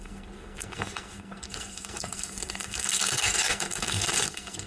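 Foil wrapper of an NBA Hoops trading card pack being torn open and crinkled by hand, loudest from about three seconds in, with a few light clicks of handling before.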